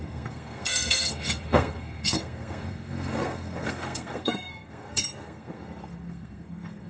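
Steel rods clanking and ringing against each other as they are picked up and moved on the workshop floor: a run of sharp metallic clanks, the loudest a little over half a second in, over a low steady hum.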